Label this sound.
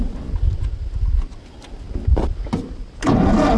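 tractor engine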